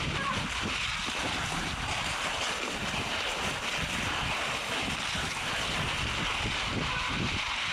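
Mountain bike rolling downhill over snow, with wind buffeting the microphone in a constant gusty rumble and many small crunches and rattles from the tyres and bike over the bumps.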